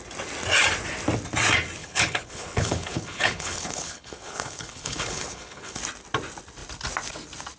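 A 5 mm bent-steel reinforcement bracket being pushed and worked onto a DQ500 transfer case casing: irregular metal clinks, knocks and scraping. The bracket is a tight fit because of a bolt fitted temporarily earlier.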